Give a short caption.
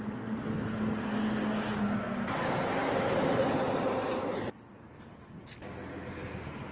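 City street traffic: vehicle engines and tyre noise as a city bus and cars pass close by, swelling and fading with each passing vehicle.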